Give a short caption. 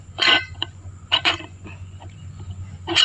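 Short, sharp metallic clinks and taps at irregular intervals, about six of them, as new seals are handled and seated on the steel piston of a PC200 excavator boom cylinder.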